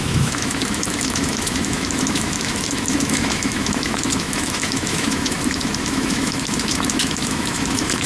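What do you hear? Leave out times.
Chicken and potato stew cooking in a pan on a stove, sizzling with a dense patter of fine crackles.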